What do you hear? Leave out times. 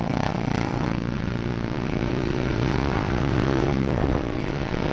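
ATV engine running while riding, its pitch rising and falling over and over as the throttle is worked, with rattling from the machine over the rough ground.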